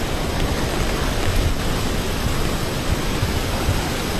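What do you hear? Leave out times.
Floodwater of a creek that has burst its banks, a muddy torrent rushing across the street in a steady dense rush.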